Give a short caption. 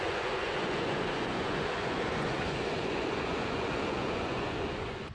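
Steady rush of the Hraunfossar waterfalls pouring into the river below.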